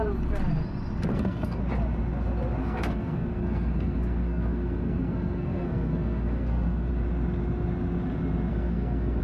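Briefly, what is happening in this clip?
H6 subway train moving out of a station and into the tunnel.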